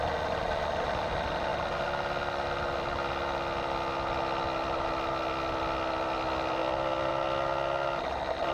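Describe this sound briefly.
Small motorized bicycle engine running under way at a steady cruise.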